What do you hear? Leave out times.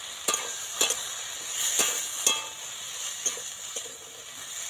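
Potato chunks and pumpkin-leaf stems sizzling in oil in a wok while a spatula stirs them.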